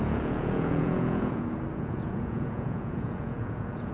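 Motorcycle engine running at low speed with a steady rush of road and street traffic noise; the engine's hum is clearest in the first couple of seconds.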